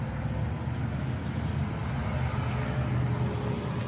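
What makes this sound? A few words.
forklift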